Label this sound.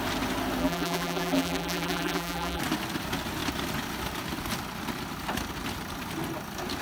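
backhoe loader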